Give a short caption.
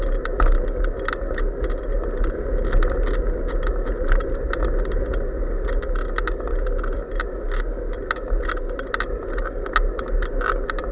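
Steady wind and road noise from riding a bicycle, picked up by an SJ4000 action camera mounted on the bike, with a low rumble and many small, irregular clicks and rattles from the camera and bike over the road.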